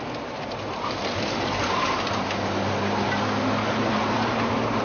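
Volvo 740 rally car's engine heard from inside the cabin, pulling harder and growing louder from about a second in.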